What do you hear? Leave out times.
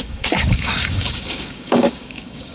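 Water sloshing and dripping as a wet gill net is hauled and handled in a wooden boat, with a few sharp knocks and slaps.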